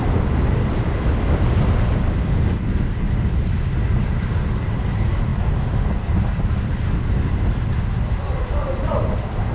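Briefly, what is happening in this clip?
Steady wind rush on the camera microphone and low traffic rumble while riding a bicycle in car traffic across a steel bridge.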